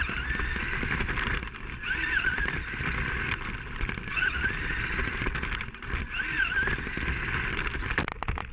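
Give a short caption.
Radio-controlled racing car filmed from on board: its motor whine rises in pitch again and again as it accelerates out of each turn, over a steady rushing noise of driving.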